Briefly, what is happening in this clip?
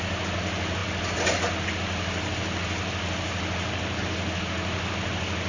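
Pots steaming on a stovetop: a steady hiss over a low hum.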